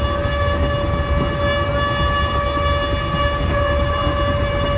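A train's horn holding one long, steady note over the low rumble of the train running on the track.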